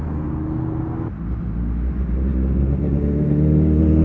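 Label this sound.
car engine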